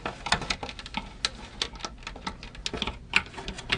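Irregular light clicks and taps of hard plastic as the clear plastic lid of a plastic shower drain sump box is handled and set on the box.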